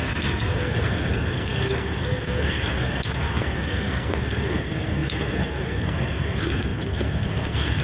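Thin dry twigs being broken and laid into a mud cooking stove: light rustling and ticking, with two sharp snaps about three and five seconds in, and light clinking of bangles.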